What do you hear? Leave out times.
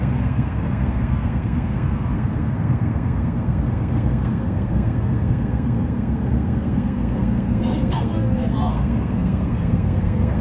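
A steady low rumble.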